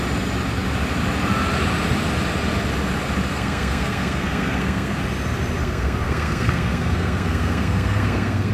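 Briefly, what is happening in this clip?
Diesel engines of heavy construction machinery running steadily.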